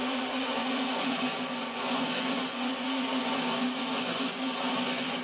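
Stage fog machine running: a steady buzzing hum under a hiss, fading out near the end.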